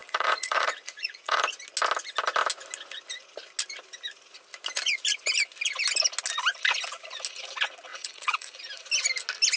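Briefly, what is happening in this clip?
Irregular clicks and scrapes of hard plastic parts and small screws as a Roomba robot vacuum's wheel module is unscrewed and taken apart with a screwdriver, with pieces set down in a plastic bin.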